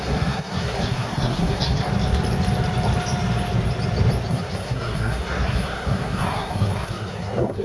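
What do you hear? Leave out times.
Steady engine and road noise heard from the open rear of a moving songthaew pickup truck.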